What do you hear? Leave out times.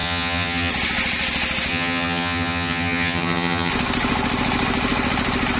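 Stationary engine running a large circular saw blade that rips a waru log into planks: a steady engine drone under the noise of the blade cutting wood.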